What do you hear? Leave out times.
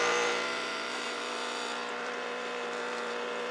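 Home espresso machine's pump running steadily as it pulls a double shot.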